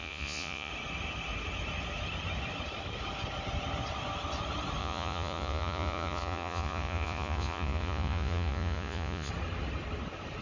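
Siemens Class 450 Desiro electric multiple unit running along the track: a steady electric whine in several tones over a low rumble of wheels on rail, with a few sharp clicks. The rumble grows louder toward the last third and eases off near the end.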